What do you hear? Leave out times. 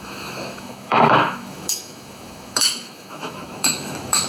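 Metal spoon clinking and scraping against a small glass bowl while stirring thick sauce.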